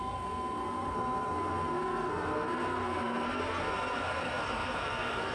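Geared headstock of a 22-inch ProfitMaster gap bed engine lathe running as its spindle and large four-jaw chuck come up to speed: a steady machine hum with gear whine that rises in pitch a few seconds in.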